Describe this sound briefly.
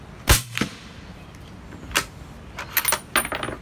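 Sharp metallic clicks and knocks from a suppressed Remington 700 bolt-action rifle being handled at the bench.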